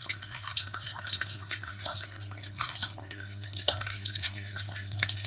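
Small homemade tabletop waterfall fountain running: water trickling and dripping into its shallow basin, many small irregular drips and splashes. Under it is a faint steady low hum.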